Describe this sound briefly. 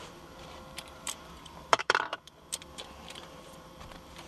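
Clicks and light metallic rattling as a socket is handled.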